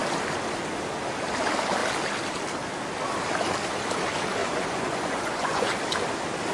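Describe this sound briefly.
Shallow water of a salmon stream flowing and splashing steadily, with a few faint brief splashes.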